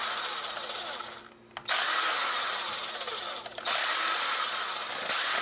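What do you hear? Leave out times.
Cordless impact driver running in three runs with two short stops, backing out small screws from a camcorder's plastic case.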